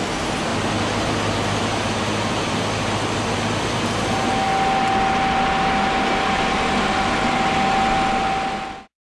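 Swietelsky RU 800 S track-laying machine working: a loud, steady machinery noise with a low hum, joined about halfway through by a thin, steady whine. The sound cuts off abruptly shortly before the end.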